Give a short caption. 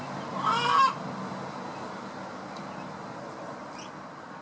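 Chickens calling.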